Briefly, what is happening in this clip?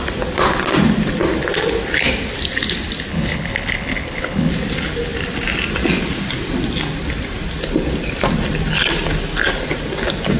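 A person biting and chewing steamed snake.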